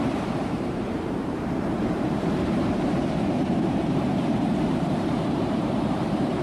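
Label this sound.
wind and waves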